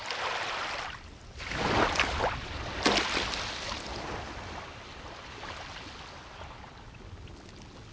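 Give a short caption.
Small sea waves breaking and washing up on a beach, each one swelling and falling away over a steady wash of surf.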